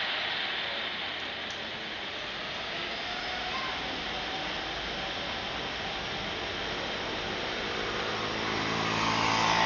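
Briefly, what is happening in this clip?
Jet engines of an Airbus A330 twin-jet airliner running loud as it rolls along the runway at speed.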